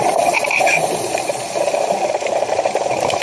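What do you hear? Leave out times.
Scuba diver breathing underwater through a regulator.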